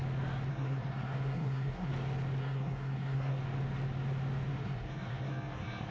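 Volkswagen Volksbus 17-210 city bus running along the road, heard from inside the cabin: a steady engine drone with a constant low hum under road noise, holding the same pitch throughout.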